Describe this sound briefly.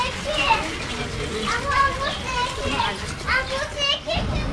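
Indistinct voices of passers-by, including children chattering, with no clear words, over a steady low rumble.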